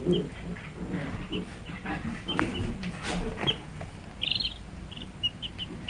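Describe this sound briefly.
Baby chicks peeping softly: scattered short high peeps.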